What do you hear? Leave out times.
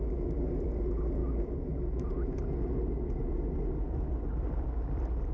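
Steady rumble of a road bike in motion, heard from a handlebar-mounted camera.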